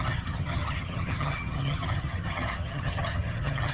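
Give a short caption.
Low, steady rumble of wind on the microphone.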